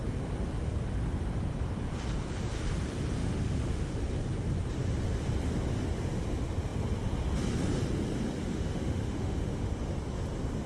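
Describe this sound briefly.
Waves breaking on the beach, with wind buffeting the camera microphone.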